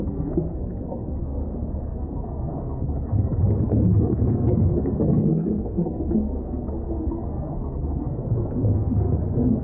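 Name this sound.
scuba bubbles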